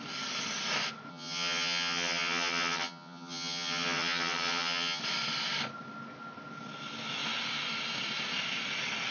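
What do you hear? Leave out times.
Lathe gouge cutting a spinning monkey puzzle wood blank: a loud, rough hiss of shavings that breaks off briefly several times as the tool leaves the wood.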